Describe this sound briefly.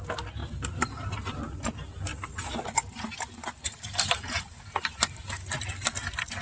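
Live crawfish being shaken out of a wire-mesh trap into a plastic bucket, their shells clicking and scrabbling against the plastic and each other.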